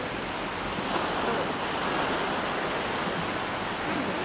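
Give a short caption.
Storm-surge seawater rushing over a flooded street in a steady, loud wash that swells louder a couple of times.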